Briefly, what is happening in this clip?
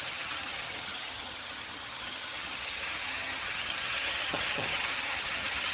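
Marinated chicken pieces sizzling in hot oil with onions and garlic in a frying pan.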